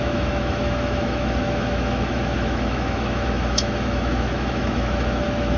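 Steady fan-like hum with a faint steady whine in it, and a single sharp click about three and a half seconds in.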